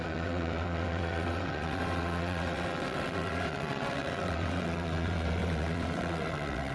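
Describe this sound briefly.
Linde H80D diesel forklift engine running as the truck drives, its engine speed rising and falling, growing louder as it approaches.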